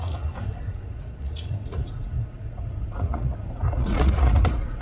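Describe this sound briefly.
Strong storm wind buffeting a vehicle near a tornado, a steady low rumble that surges in gusts.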